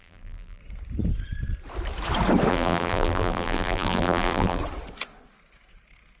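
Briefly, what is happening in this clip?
A bird calls several times over a low rumble.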